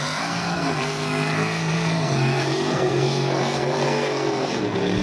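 Lifted mud truck's engine revving hard under full throttle, its pitch dropping and climbing again several times as the truck powers through mud and water.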